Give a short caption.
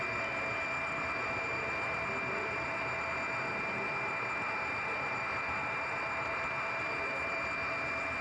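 HO-scale model train running steadily along the track, heard from on board: an even rolling noise with a constant high whine from the drive.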